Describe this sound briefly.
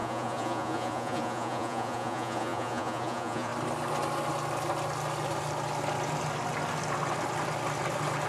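Electric submersible sump pump running on test, a steady hum with water rushing up the discharge pipe.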